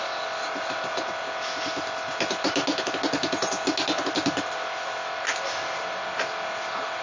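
Hands patting and pressing soft börek dough out on an oiled marble countertop: a quick run of light slapping taps for about two seconds near the middle, then a couple of single taps, over a steady background hum.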